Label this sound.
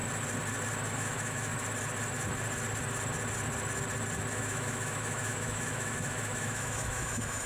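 truck engine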